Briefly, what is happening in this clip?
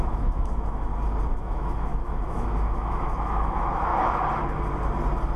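Steady road noise inside a moving car, picked up by a dashcam microphone: a deep rumble of tyres and engine at speed.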